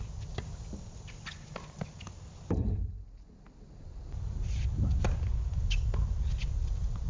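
Wind rumbling on the microphone, with scattered sharp pops and taps from tennis play on a hard court: racket strikes, ball bounces and footsteps. The sound drops away suddenly about two and a half seconds in and swells back up over the next two seconds.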